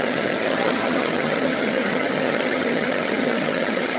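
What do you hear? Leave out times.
Shallow river flowing over rocks: a steady rush of running water.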